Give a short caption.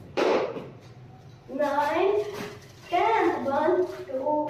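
A voice calling out short syllables in bursts.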